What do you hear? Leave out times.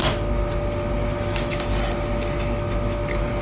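Tarot cards being handled.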